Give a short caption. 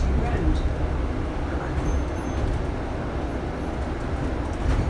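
Double-decker bus running along the road, heard from the upper deck: a steady low engine and road rumble.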